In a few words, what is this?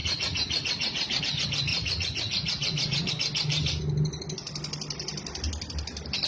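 lovebird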